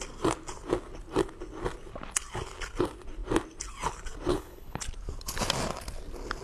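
Crushed coloured ice being chewed close to the microphone: steady crunches about two a second. About four and a half seconds in comes a louder, denser crackling as a new clump is bitten into.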